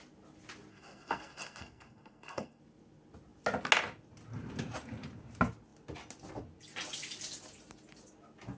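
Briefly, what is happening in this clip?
Kitchen worktop clatter: scattered knocks of a knife on a wooden chopping board and of utensils, as kiwis are cut in half.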